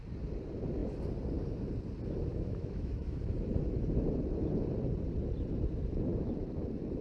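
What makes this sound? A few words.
wind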